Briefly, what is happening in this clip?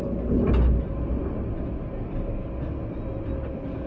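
Alstom Citadis tram on Paris line T3a running along the track: a steady rumble of wheels on rail, with a faint motor whine that slowly falls in pitch.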